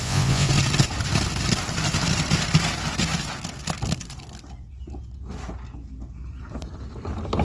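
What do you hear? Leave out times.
A wheelbarrow full of wet concrete is rolled over rocky dirt and tipped, with the concrete sliding out of the tray into a pier hole.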